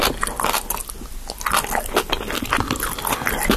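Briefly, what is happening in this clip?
Close-miked chewing and biting: a person eating yogurt tantuni and shredded red cabbage, with many short crunches and mouth clicks.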